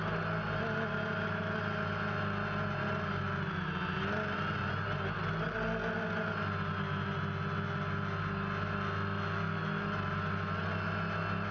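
Multirotor drone's electric motors and propellers running steadily, a constant hum and whine with pitch that wavers slightly as the throttle shifts.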